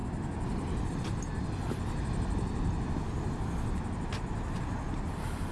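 Wind buffeting the microphone over the steady rush of rough ocean surf.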